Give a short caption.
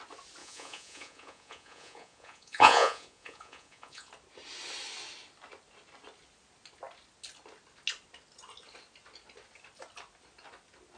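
A man chewing a mouthful of grilled bone-in lamb, with small wet mouth clicks throughout.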